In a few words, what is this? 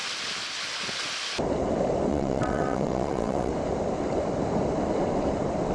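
wind noise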